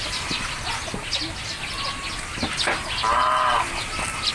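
A chicken gives one short, drawn-out cluck about three and a half seconds in, over faint chirping of small birds. A single sharp click comes just before the cluck.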